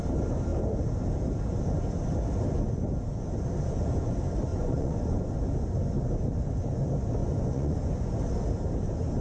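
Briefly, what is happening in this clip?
Taff Vale Railway No.85 tank engine running along the line, heard from a camera on its boiler top: a loud, steady roar of running noise mixed with wind on the microphone.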